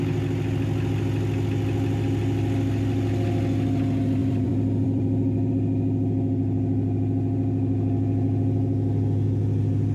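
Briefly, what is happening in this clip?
The 1985 Ford F-150's Ford Racing crate engine idling steadily, with a deep, even hum.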